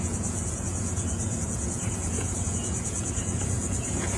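Steady, high-pitched insect chirring with a fast pulse, over a low hum.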